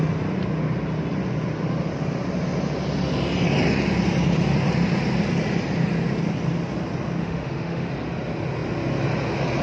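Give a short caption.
Road traffic.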